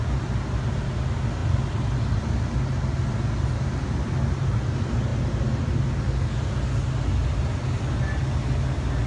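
Light rail car running along the line, heard from inside the passenger cabin: a steady low rumble with an even hiss of running noise over it.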